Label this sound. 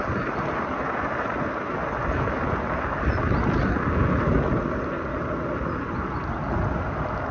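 e-bike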